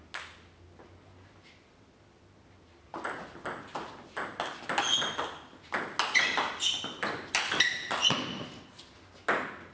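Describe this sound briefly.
Table tennis rally: the ball clicking sharply off the bats and the table, back and forth in quick succession.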